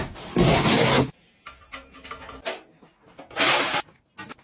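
A cardboard box scraping as it is slid across a tile floor, in a short stroke and then a longer one lasting under a second, followed by faint scuffs and another short rub about three and a half seconds in.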